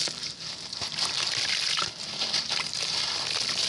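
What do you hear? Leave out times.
Soaked black concrete crumbled and squeezed by hand over a tub of water: gritty crunching and sharp crackles as chunks break, with water sloshing and pieces splashing into it.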